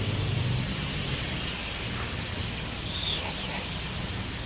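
Steady background hiss with a faint low hum, and a brief faint high chirp about three and a half seconds in; no distinct event.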